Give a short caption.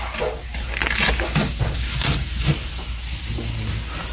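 Handling noises from a desktop PC tower being held and turned: scattered light knocks and rustles.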